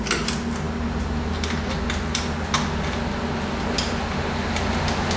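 Light, scattered clicks and taps, about ten in all, from handling the refrigerator's plastic ice maker water line and its mounting bracket, over a steady low hum.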